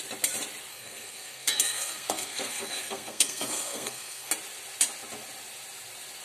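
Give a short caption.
A spatula stirring and scraping a spice paste as it sizzles in hot oil in a pan.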